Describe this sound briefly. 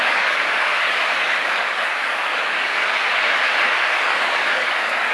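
Fingertips rubbing and crumbling dry scenic flock and tea leaves close to the microphone: a steady, gritty rustle.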